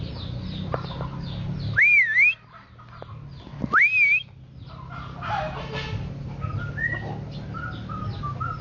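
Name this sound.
human whistle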